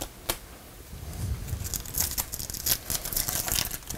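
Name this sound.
foil wrapper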